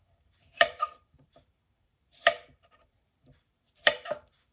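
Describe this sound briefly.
Kitchen knife cutting ripe papaya into cubes on a wooden cutting board.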